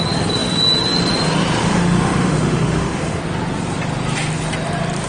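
Street traffic with a motor vehicle engine running nearby as a steady low hum, loudest in the middle, with a few light clicks near the end.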